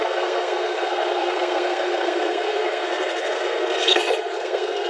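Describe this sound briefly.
Bobcat mini excavator running steadily as it tracks, turns and lifts its boom, with a rattling, scraping mechanical clatter.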